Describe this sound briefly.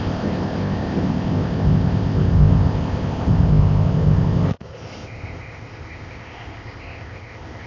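Several cut-together stretches of steady machine noise: first a low hum with two held tones.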